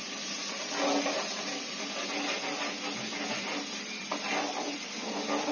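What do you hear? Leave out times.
Garlic frying in hot cooking oil in a kadhai: a steady sizzle.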